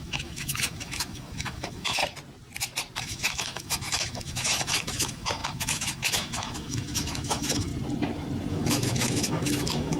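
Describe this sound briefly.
A sheet of brown origami paper crinkling and crackling as it is folded and creased by hand: many short, crisp crackles at an irregular pace.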